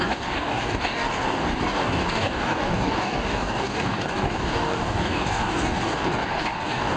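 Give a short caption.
Freight train cars rolling past close by: a steady rumble and clatter of steel wheels on the rails.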